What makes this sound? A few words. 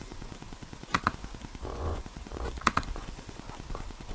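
touchpad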